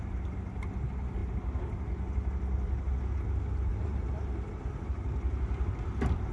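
Boat engine idling with a steady low rumble, with a sharp click about half a second in and a louder knock near the end.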